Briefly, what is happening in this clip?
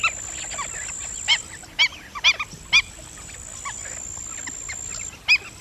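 Black-winged stilts calling.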